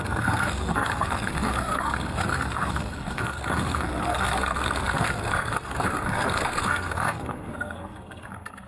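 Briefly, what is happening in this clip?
Steel roller coaster ride heard from a camera on the car: loud wind rushing over the microphone mixed with the rumble of the train on the track, with riders' voices rising over it a few times.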